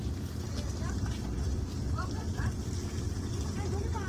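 Car driving slowly, heard from inside the cabin: a steady low rumble of engine and tyres on the snowy road.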